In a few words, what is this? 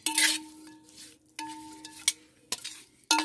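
spatula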